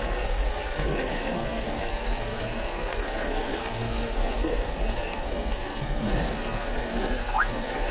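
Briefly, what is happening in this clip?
Night insect chorus in the bush: crickets trilling in a steady, high, evenly pulsing drone, with a low hum beneath and a few faint chirps.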